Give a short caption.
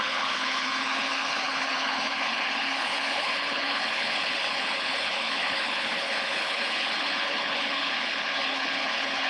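Hydraulic pump and motors of a radio-controlled Liebherr 956 excavator model whining steadily as the machine works.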